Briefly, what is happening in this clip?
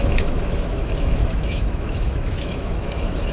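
A Trek cross bike rattling and clinking in quick, irregular clicks as it rolls over the road, over a steady low rumble of riding noise.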